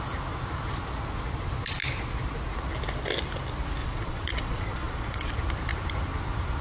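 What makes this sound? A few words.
clicker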